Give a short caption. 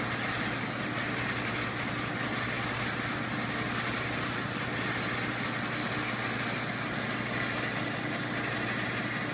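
Metal lathe running steadily while a homemade ball turner cuts a ball end on a spinning brass part, with a constant motor and gear hum.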